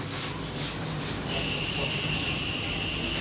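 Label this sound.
hiss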